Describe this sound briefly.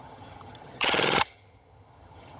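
Airsoft rifles firing full-auto: a rattle of rapid shots.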